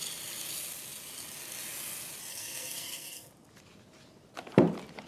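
Aquarium gravel pouring from a glass pitcher into a ceramic bowl: a steady rattling hiss that stops about three seconds in. A single sharp knock comes about a second later.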